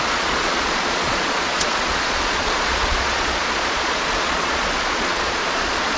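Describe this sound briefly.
Steady rushing noise of strong wind on the microphone, with small waves washing onto the mud shore.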